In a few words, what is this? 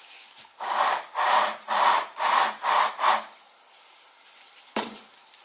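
rubbing foam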